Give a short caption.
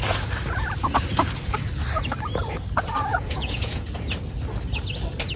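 A flock of chickens clucking and chirping in short calls.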